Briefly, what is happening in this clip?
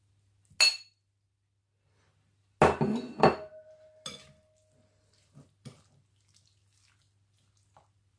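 Metal spoon clinking and scraping against a ceramic plate and a glass mixing bowl as pork slices are pushed into marinade and stirred.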